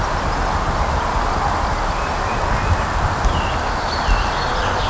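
Outdoor ambience: a steady hiss with irregular low wind rumble on the microphone, and small birds chirping faintly from about two seconds in.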